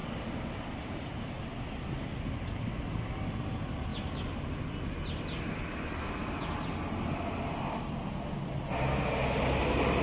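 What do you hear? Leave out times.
Road traffic: a steady wash of passing cars.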